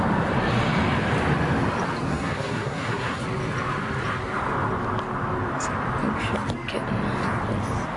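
Steady road noise of traffic going by outside a car stopped at the roadside, with a few light knocks in the second half.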